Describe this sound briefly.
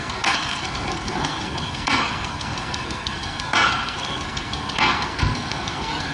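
Axe chopping into an upright wood block on a stand.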